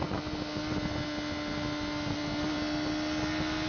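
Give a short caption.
Honda sport bike's engine heard from onboard at track speed.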